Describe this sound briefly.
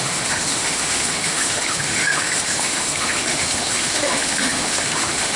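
Steady trickling of running water, with a few brief soft knocks.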